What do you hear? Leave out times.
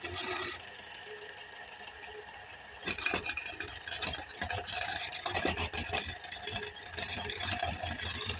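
A hand-held turning chisel cuts a long wooden spindle spinning on a belt-driven wood lathe, giving a harsh rattling scrape.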